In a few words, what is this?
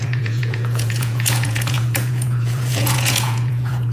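rustling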